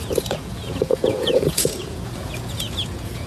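Young chickens peeping in short, high calls throughout, with a cluster of short, louder low clucks between about half a second and one and a half seconds in.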